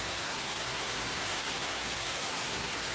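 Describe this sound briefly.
Heavy monsoon rain pouring steadily onto a stand of trees, an even dense hiss.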